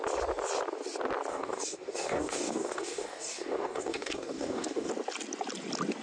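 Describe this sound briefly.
Water splashing and sloshing, broken by many irregular sharp clicks and splats.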